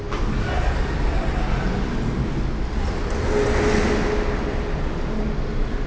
strolling around at Halle, main station
(Sony PCM D50, Primo EM172)
27 October 2016, 20:15